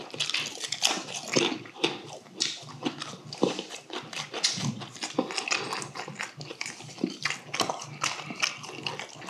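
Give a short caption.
Slurping and open-mouthed chewing of braised corvina and bracken fern stew, with the odd clink of chopsticks and spoons against steel bowls. Irregular wet smacks and slurps come throughout.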